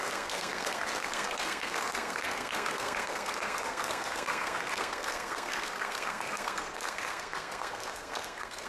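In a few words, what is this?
applause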